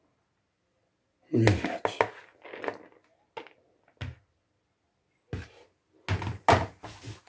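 Slotted metal skimmer scooping cooked rice out of a plastic bowl and knocking it down into a dough-lined pan: a series of knocks and thunks with pauses between them, the loudest grouped about one and a half seconds in and again near the end.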